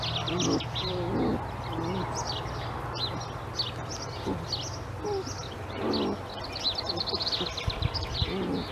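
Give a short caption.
Birds chirping and singing steadily in the background, many quick high chirps.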